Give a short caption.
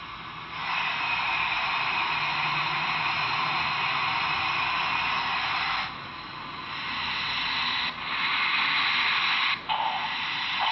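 Steam hiss effects played through the small speaker of the BLI HO Southern Pacific #891 model steam locomotive's Paragon 3 sound system.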